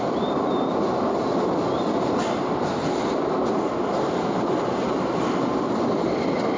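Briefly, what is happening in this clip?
Keio 5000 series electric train rolling slowly past at close range: a steady rumble of wheels on rail with scattered clicks over the track. A thin, high-pitched wheel squeal comes and goes several times.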